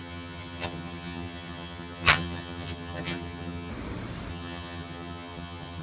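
Outdoor background: a steady low rumble with a few short sharp clicks, the loudest a little after two seconds in.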